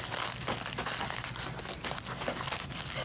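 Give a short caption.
Plastic bubble mailer crinkling and crackling as it is slit along its edge with a utility knife and pulled apart.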